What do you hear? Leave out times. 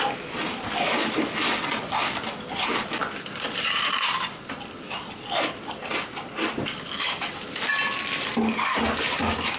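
Ice being bitten, cracked and crunched close to the mouth: a thin bowl-shaped shell of frozen ice breaking into pieces, with irregular sharp cracks and crunches throughout.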